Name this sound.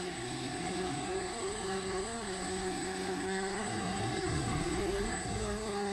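quadcopter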